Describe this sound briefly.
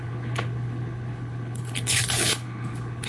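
Clear plastic shrink-wrap being picked at and torn off a lipstick: a few faint clicks.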